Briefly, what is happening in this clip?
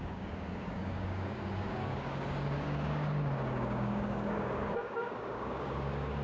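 City street traffic.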